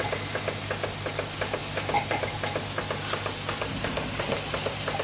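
Jensen 20G model steam engine running and driving its belt-driven toy accessories, with a rapid, even ticking over a steady steam hiss. A higher hiss comes in about two and a half seconds in and lasts a couple of seconds.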